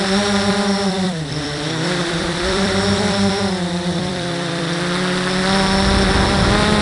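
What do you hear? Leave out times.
Blade 350 QX quadcopter's brushless motors and propellers whining, the pitch rising and falling as the throttle changes through the flight. It is heard from the camera on board the drone, with a low rumble at times.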